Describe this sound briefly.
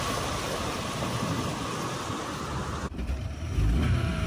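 Small boat's outboard motor running steadily as the boat cruises, with water and wind noise.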